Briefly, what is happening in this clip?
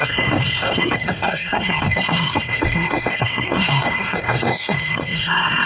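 Brass temple hand bell (ghanta) rung continuously with rapid clapper strikes, its ringing held steady throughout, as during an arati lamp offering.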